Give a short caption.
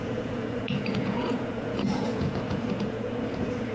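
Handling noise: scattered light clicks and knocks.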